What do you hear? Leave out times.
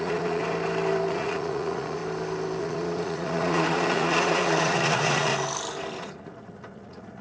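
Craftsman 1/3 HP benchtop drill press running with a steady motor hum while a carbide bit drills through half-inch galvanized steel pipe.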